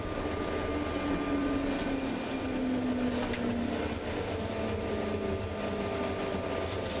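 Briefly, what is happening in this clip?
JR 201 series electric train running, heard from inside motor car MoHa 201-199: steady rumble of wheels on rail under a whine from the running gear.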